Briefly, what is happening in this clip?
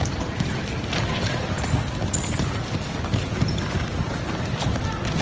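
Many wrestling shoes stepping, shuffling and scuffing on foam wrestling mats in a quick, irregular patter as several pairs of young wrestlers push, pull and move each other around in stance.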